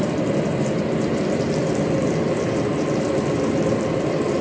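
Steady rushing background noise with a faint, even hum, with no separate events.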